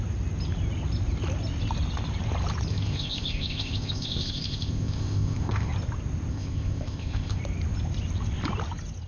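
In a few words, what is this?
bird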